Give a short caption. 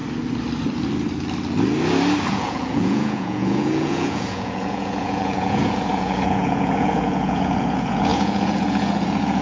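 Lifted Ford mud trucks' engines revving hard as they churn through the mud pit. The pitch swings up and down with each burst of throttle.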